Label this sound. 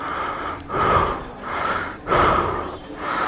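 breathing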